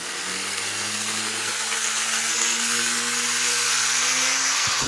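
Model aeroplane motor spinning a propeller that drives a toy-train caboose: a steady hum under the whoosh of air, its pitch climbing slowly as the motor speeds up.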